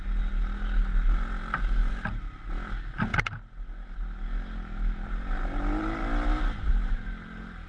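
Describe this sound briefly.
Single-cylinder four-stroke pit bike engines revving hard, the pitch rising and falling as the throttle and gears change.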